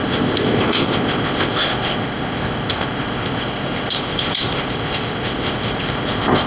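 Crab-leg shells cracking and snapping as they are broken open and picked apart by hand: a handful of separate sharp clicks, the loudest about one second and about four and a half seconds in.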